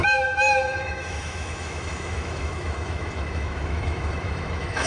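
Diesel shunting locomotive sounding two short horn blasts, the signal before it starts to move, over the low, steady running of its idling engine. A short clank follows near the end.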